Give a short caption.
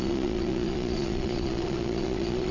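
Alexander Dennis Enviro200 MMC single-deck bus driving along, heard from inside the passenger saloon: a steady rumble of engine and road noise with a constant whine held at one pitch.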